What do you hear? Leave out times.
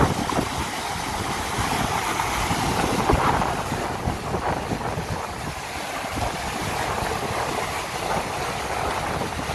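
Rushing water of a rocky mountain stream, a steady whitewater rush as it tumbles over boulders.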